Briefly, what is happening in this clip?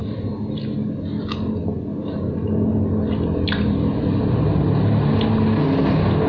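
Biting into and chewing a fresh strawberry, with a few sharp wet mouth clicks.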